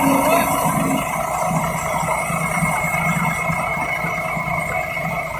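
Diesel engine running steadily under working load, with a thin high whine held over it.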